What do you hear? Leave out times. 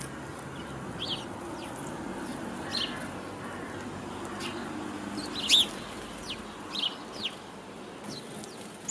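Blue tits flitting around a hanging fat-ball feeder, wings fluttering as they land and take off, with short high chirps scattered through.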